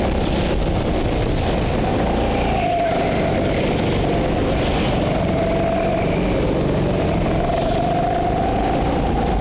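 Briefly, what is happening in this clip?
Go-kart engine heard from onboard the kart, loud.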